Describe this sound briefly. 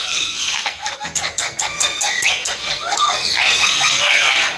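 Indian ringneck (rose-ringed) parakeets calling.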